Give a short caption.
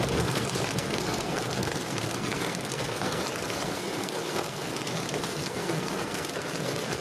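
Heavy rain drumming on a car's roof and windscreen, heard from inside the cabin.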